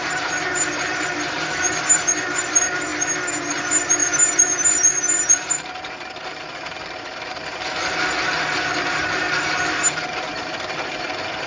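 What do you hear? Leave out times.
Metal lathe running, its chuck spinning the workpiece, a carburetor adaptor being turned.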